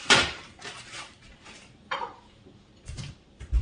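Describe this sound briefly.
A ceramic plate being picked up off a stone worktop.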